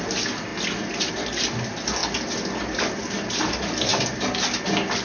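Handheld shower head spraying water onto a wire bird cage and tiled floor: a continuous hiss of spray and splashing that flickers in loudness.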